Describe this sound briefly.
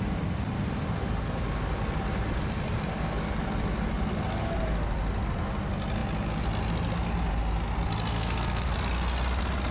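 Diesel tractor engines running steadily as tractors drive past one after another, with tyres hissing on the wet road.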